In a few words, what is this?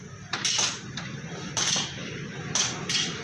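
hammer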